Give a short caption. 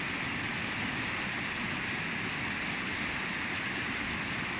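Shallow river running fast over a cobble bed, water rushing and splashing through small rapids in a steady, even hiss.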